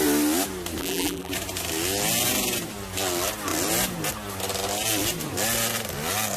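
Off-road dirt bike engine revving up and falling back over and over, roughly once a second, as the rider works the throttle to claw up a steep rocky trail.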